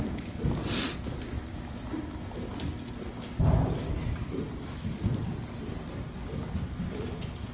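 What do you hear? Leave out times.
Hoofbeats of a ridden horse moving over sand arena footing, a steady run of footfalls.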